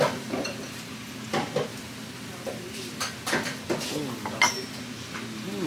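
Scattered clinks and knocks of glassware and bar utensils over a steady hiss.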